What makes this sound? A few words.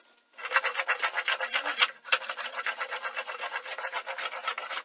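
hand plane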